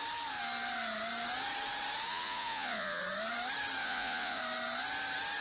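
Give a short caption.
FPV racing drone's motors and propellers whining steadily.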